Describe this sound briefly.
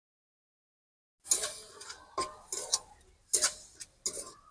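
Long metal spatula scraping and clinking against a metal wok, stirring grated coconut and syrup into a coconut filling.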